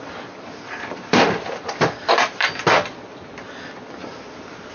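A handful of sharp knocks and clunks, about five between one and three seconds in, as the empty wooden cabinet of a 1968 Shibaden SV-700 video tape recorder is set down on a tabletop and handled.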